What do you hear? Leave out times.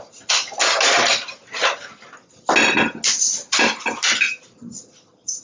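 A metal utensil scraping and clinking against a metal sheet pan as roasted potatoes are served off it onto plates. The scrapes and clinks come in irregular bursts, one after another.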